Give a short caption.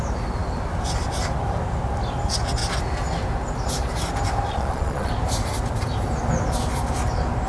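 Felt-tip marker drawing on flip-chart paper: many short, scratchy strokes in quick clusters as small shapes are drawn in. A low steady rumble sits behind them.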